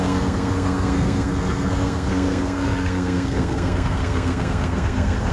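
Ultralight aircraft's engine and propeller running with a steady, even drone over a heavy low rumble.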